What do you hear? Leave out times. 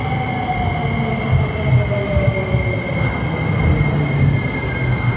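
Tsukuba Express electric commuter train pulling into the platform and slowing, its wheels rumbling on the rails. A high steady tone runs underneath, and a whine falls in pitch as the train slows.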